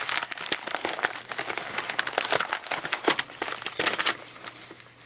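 Plastic bubble mailer crinkling and crackling as hands open it and reach inside, a dense run of crackles that thins out near the end.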